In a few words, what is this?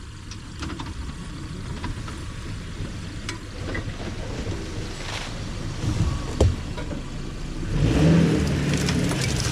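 off-road vehicle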